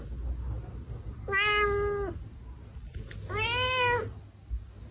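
Domestic cat meowing: the end of one long meow, then two more about two seconds apart, the last one rising and then falling in pitch.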